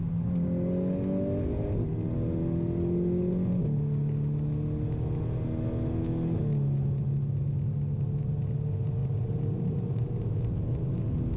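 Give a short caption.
Remapped 360 bhp VW Golf R Mk6's turbocharged four-cylinder engine, heard from inside the cabin while the car accelerates.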